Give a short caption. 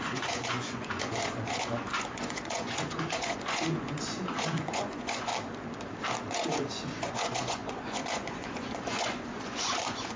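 Plastic layers of a QJ pillowed 4x4x4 puzzle cube clicking and clacking as they are turned by hand, in quick flurries of turns with short pauses between.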